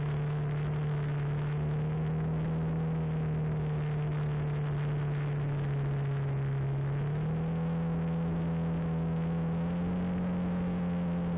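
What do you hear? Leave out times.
Quad bike (ATV) engine running close by under throttle while riding. The engine note holds steady for long stretches and dips and picks back up several times as the rider eases off and opens the throttle again.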